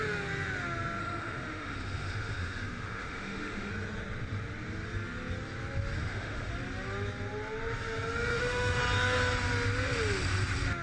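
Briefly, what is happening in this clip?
Sportbike engine revving hard with squealing tyres: a deep rumble under many overlapping rising and falling engine notes.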